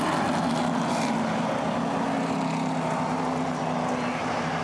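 A pack of pro stock race cars' V8 engines running together in a steady, loud drone.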